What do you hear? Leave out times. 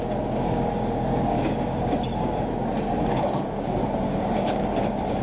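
Compact tractor running steadily under load while mowing: a constant low engine hum with a rattling clatter, and scattered sharp clicks throughout.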